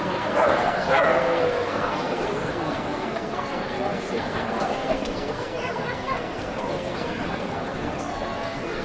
C. Mayor, San Sebastián, Gipuzkoa, Espagne - in front of the cathedral
in front of the cathedral
Captation : ZOOM H6